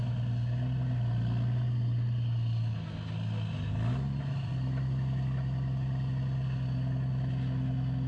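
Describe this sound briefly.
Straight-piped Kenworth semi's diesel engine running steadily as it slowly pulls a loaded lowboy trailer, with a few knocks and clunks from the rig as it rolls over the bumpy dirt lane.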